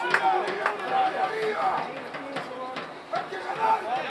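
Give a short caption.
Several voices talking over one another, words indistinct.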